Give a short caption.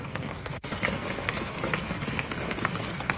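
Audience applause: dense, steady clapping with no break.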